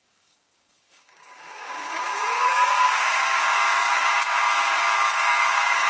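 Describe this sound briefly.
A few faint clicks.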